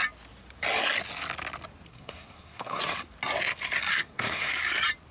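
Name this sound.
scraping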